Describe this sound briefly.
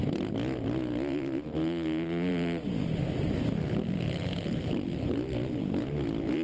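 Motocross bike's engine revving hard at race pace, its pitch rising and falling over and over as the rider goes on and off the throttle and shifts through corners and straights.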